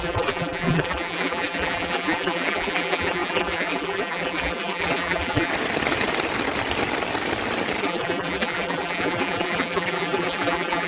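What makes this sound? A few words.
rain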